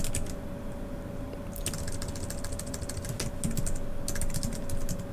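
Typing on a computer keyboard: keystrokes in short irregular runs with pauses, one sharper click about three and a half seconds in. A faint steady tone hums underneath.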